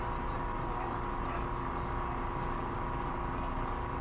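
A steady mechanical hum that holds the same pitch throughout.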